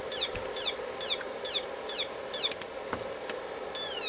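A home-built transistor siren oscillator, heard through a signal tracer, gives a run of short high chirps, each falling in pitch, about three a second. After a couple of clicks, the chirps stretch into slower, longer falling sweeps as a larger timing capacitor is switched into the circuit.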